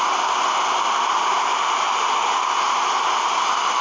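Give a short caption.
Hair dryer running steadily, a constant rush of blown air with a faint steady whine from its motor, heating clear vinyl film to soften it so it stretches over a lens.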